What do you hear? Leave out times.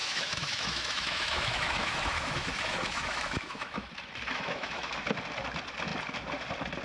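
Water and a mass of live magur catfish splashing as they are tipped from a styrofoam box into a concrete tank.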